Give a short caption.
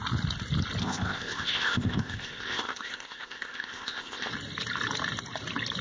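Water being poured off out of a container holding small fish, coming in uneven splashes and trickles.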